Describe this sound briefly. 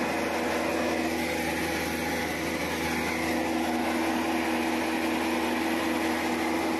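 Double-stage plastic recycling extruder plant running steadily: a loud, unchanging machine hum with a few constant tones over a wide noise.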